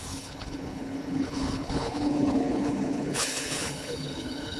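Southeastern Class 395 Javelin electric multiple unit running in along the platform with a steady electric hum. About three and a half seconds in comes a short hiss, and then several high, steady whining tones start.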